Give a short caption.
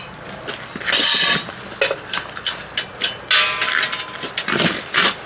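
Irregular metallic clinks, knocks and scrapes of foundry tools around a crucible and sand mold.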